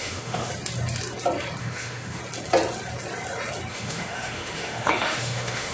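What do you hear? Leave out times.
A wooden spoon stirring risotto rice and leeks simmering in a pan on a gas burner: irregular scrapes and knocks of the spoon against the pan over a steady simmering hiss.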